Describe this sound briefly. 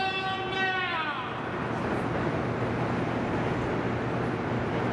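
Steady hum and rumble of a hydroelectric generator hall, with a low electrical hum throughout, under background voices of a tour group.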